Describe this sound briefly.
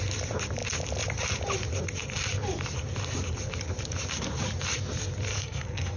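Newborn French Bulldog puppies nursing: a steady run of quick wet suckling and smacking clicks.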